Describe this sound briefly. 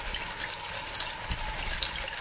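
Kitchen tap running steadily into a sink, the stream splashing on a chicken carcass, with many small irregular splashes and drips.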